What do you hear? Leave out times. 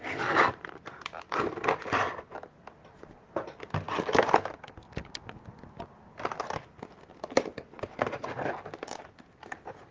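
Clear plastic blister packaging being pried and peeled apart by hand: stiff plastic crackling and crinkling in irregular bursts, with sharp snaps as it bends and tears.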